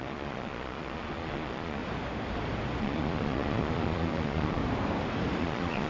東興, 新社村, Fengbin Township - the waves
Small towns, Traffic Sound, Sound of the waves, Very Hot weather
Zoom H2n MS+XY